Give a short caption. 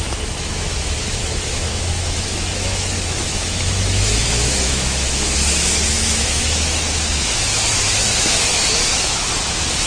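City traffic on wet streets: a steady low engine rumble.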